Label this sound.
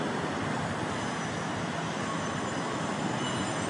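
city noise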